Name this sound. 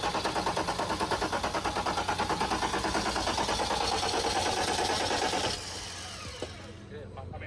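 car engine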